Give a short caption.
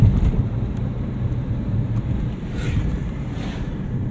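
Road noise heard from inside a moving car: a steady low rumble of engine and tyres, with a few short knocks.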